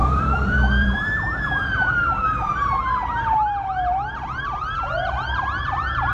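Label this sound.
fire engine siren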